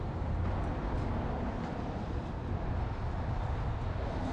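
Steady low rumbling background noise outdoors, even throughout with no distinct events.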